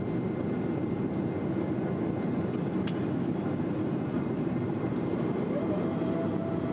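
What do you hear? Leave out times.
Steady cabin noise of a Boeing 767-400ER climbing after takeoff: engine and airflow noise.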